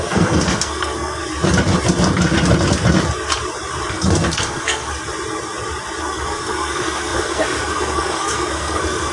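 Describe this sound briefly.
Steady low rumble of a gas stove burner running under a frying pan.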